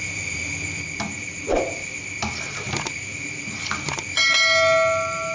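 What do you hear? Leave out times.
Metal spoon clinking against a metal bowl while stirring: a few light knocks.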